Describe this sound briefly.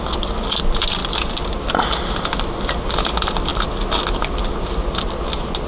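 Trading card pack wrapper crinkling and crackling in the hands as it is torn open, in many small irregular crackles over a steady low hum.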